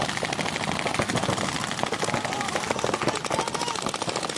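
Several paintball markers firing rapidly at once, a continuous stream of overlapping sharp pops.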